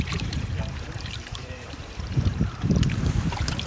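Wind buffeting the microphone in uneven gusts, strongest at the start and again past the halfway point, with small waves lapping and splashing against the shore rocks.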